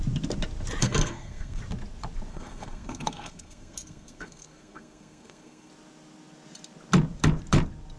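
Handling noise while unhooking a zander in a landing net: metal unhooking pliers clicking and rattling, then three sharp knocks about seven seconds in and a few more clicks near the end.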